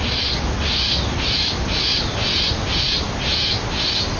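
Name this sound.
birds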